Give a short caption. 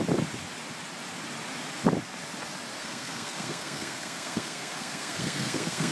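Typhoon winds blowing hard.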